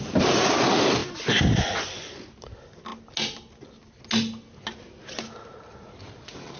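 Handling noise as a heavy inverter is tilted in its packing: a second-long rustle of plastic and foam, a dull thump, then two sharp knocks about a second apart against the metal casing.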